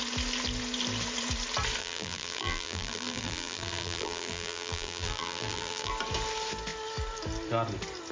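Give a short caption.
Sliced onions sizzling in hot oil with whole spices in a stainless steel pot, stirred with a metal spoon that now and then scrapes and taps the pot: onions being fried down as the first stage of a biryani.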